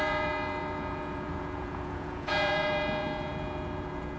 Bells signaling 6 o'clock as well as local traffic. Recorded using the onboard Zoom H4n microphones.
Baltimore, MD, USA